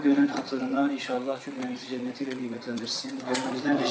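A voice speaking continuously over a microphone, with no clear words picked out.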